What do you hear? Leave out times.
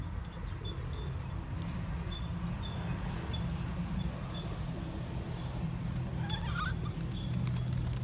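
Pigeons cooing over and over in low, arched calls, with a steady low rumble underneath and a few faint higher chirps.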